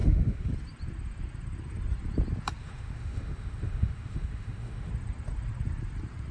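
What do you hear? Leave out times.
Wind buffeting the phone's microphone in uneven gusts.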